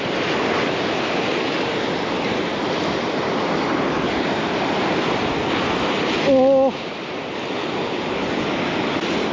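Heavy surf breaking on a boulder shore in a rough sea, a loud, even wash of waves with wind buffeting the microphone. About two-thirds of the way through, a short held voice sound cuts in briefly.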